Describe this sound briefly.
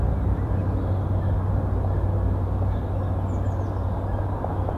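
Outdoor ambience.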